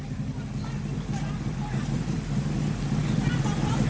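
Sheriff's patrol car idling: a steady low engine hum that grows louder as the microphone draws close to the car.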